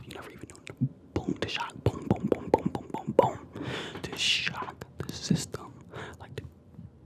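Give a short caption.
A man's breathy whispering and mouth sounds made right up against a condenser microphone, wordless.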